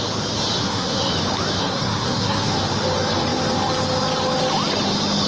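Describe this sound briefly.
Steady outdoor background: a low drone of distant traffic with summer insects buzzing high above it.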